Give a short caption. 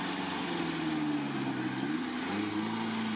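Suzuki Samurai's engine revving up and down again and again under heavy load as it churns through deep, sticky swamp mud.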